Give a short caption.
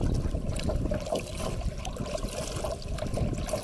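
Water trickling and lapping against a kayak's hull.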